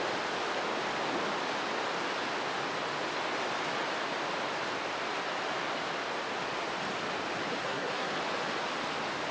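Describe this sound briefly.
Baltic Sea surf washing onto a sandy beach: a steady, even rushing of small breaking waves with no single wave standing out.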